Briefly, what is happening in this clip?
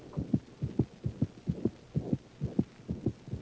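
A dog's heart heard through a stethoscope: a fast, regular heartbeat of low thuds.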